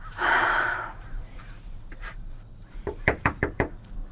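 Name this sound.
door knock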